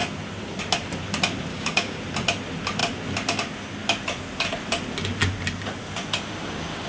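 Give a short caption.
Sharp, irregular clicks, often in close pairs, of HO-scale model train wheels running over rail joints and turnouts, over a faint steady hum.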